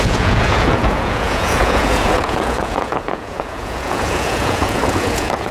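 An aerial firework shell bursts with a sharp bang just after the start. Several smaller sharp pops follow, about two and a half seconds in and again near the end, over a low steady rumble.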